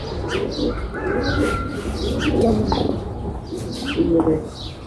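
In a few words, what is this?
pigeon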